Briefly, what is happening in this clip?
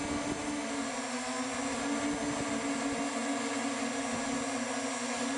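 Electric octocopter's motors and propellers humming steadily, heard from the camera mounted on the aircraft.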